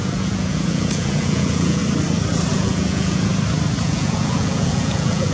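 Steady low rumble and hiss of distant road traffic, with a faint engine hum in the middle.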